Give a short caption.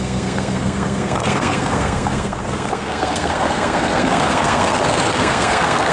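Self-built camper van driving past on a gravel road: a steady engine hum.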